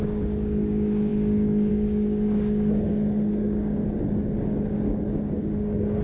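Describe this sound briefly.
Outboard motor running steadily at cruising speed, driving a small open boat, with a constant, unchanging pitch.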